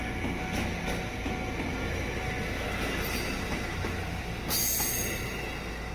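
JR East Series E257 electric train rolling slowly past close by as it pulls into the station, with a steady heavy rumble, a thin steady wheel squeal and a few clicks of wheels over rail joints. A short hiss of air comes about four and a half seconds in.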